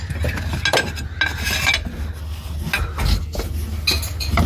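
Irregular metallic clinks and scrapes as a long steel socket extension is worked down behind the engine, knocking against metal parts in the engine bay.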